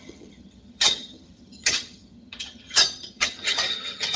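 Sharp metallic clinks and clacks from a home-gym cable weight machine being handled: single clicks about a second apart, then a quicker run of them near the end.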